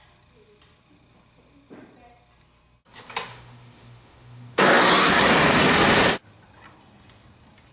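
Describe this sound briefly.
Snowblower's four-stroke engine starting up: a sharp click.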